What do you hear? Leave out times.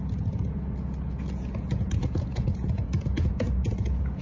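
Computer keyboard typing.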